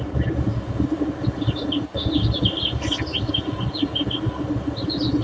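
Small birds chirping in quick, short bursts over a steady low rumble.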